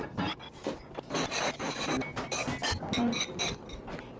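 Dishes and other hard objects clinking, knocking and scraping on a table as it is being cleared or set, with several short ringing clinks.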